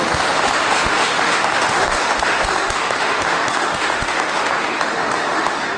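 A small gathering applauding with many hands clapping, dying away near the end.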